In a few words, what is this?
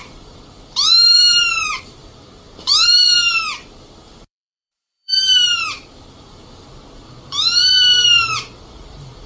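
kitten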